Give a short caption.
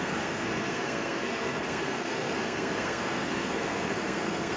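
Microlight trike's engine and propeller running steadily in flight, heard from on board with wind rushing over the microphone.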